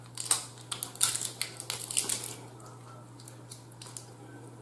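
Snow crab leg shell cracking and clicking as the meat is picked out with a fork, close to the microphone: a run of sharp clicks and snaps over the first couple of seconds.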